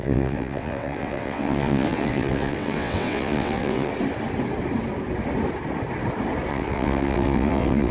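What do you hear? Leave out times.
Class 313 electric multiple unit running in along the platform, a steady rumble of wheels on rail throughout as it slows.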